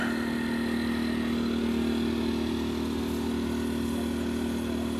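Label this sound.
generator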